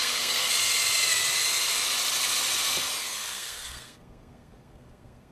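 Power drill boring a hole through the bimini top's frame pipe to take a pop rivet. It runs steadily with a faint motor whine and stops about four seconds in.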